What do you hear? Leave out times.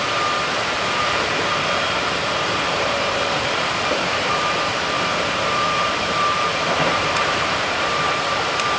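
Keikyu 1700 series electric train running at steady speed: a continuous rumble of wheels on rail with a constant high whine.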